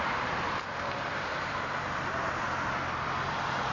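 Airbus A321-231's twin IAE V2500 turbofans at takeoff thrust: a steady, even jet roar as the airliner lifts off and climbs.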